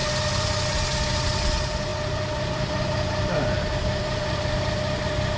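A four-wheel drive's engine idling steadily, with a constant thin tone over the low engine note.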